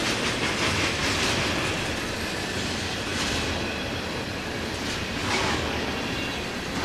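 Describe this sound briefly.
A freight train's cars rolling past: a steady rumble of steel wheels on rail with clickety-clack over the rail joints.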